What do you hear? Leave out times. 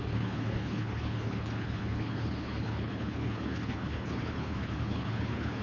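Diesel engine of an inland motor cargo ship passing close by, a steady low drone.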